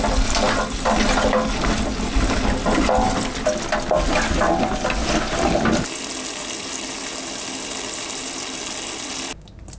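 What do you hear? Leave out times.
Tap water running and splashing into a stainless-steel sink basin while snap pea pods are washed by hand.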